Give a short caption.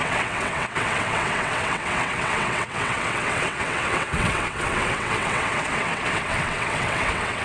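Heavy rain falling steadily, an even, unbroken hiss of a downpour.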